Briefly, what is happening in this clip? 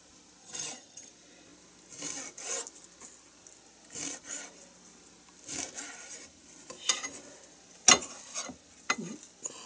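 Kitchen knife slicing a raw cutlassfish fillet into sashimi on a plastic cutting board: a string of short, irregular scraping strokes.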